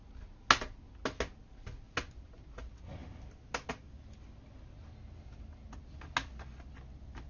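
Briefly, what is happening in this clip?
Plastic snap clips of an ASUS X401 laptop's top case clicking loose as its edge is pried up with a plastic opening pick.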